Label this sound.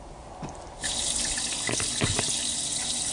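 water tap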